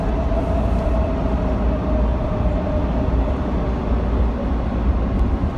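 Steady low rumble with hiss, strongest in the bass. A faint tone drifts slowly down in pitch during the first half.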